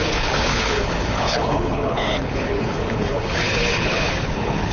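Electric nutrunner running down connecting-rod cap bolts on a crankshaft: two short faint whirring runs about three seconds apart, with a brief beep in between.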